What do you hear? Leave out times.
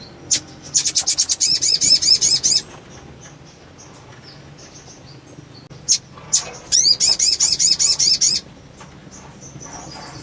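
Female sogok ontong (little spiderhunter) in breeding condition calling.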